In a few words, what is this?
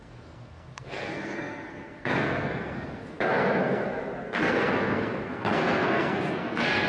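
marching boots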